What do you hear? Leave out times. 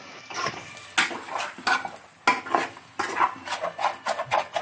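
Metal spatula scraping and clanking against a metal kadai while stirring boiled potato pieces into masala.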